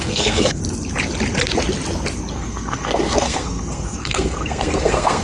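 Kayak paddling: double-bladed paddles dipping and swishing through calm river water, with a few sharp knocks scattered through.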